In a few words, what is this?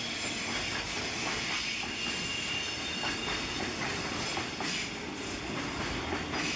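freight train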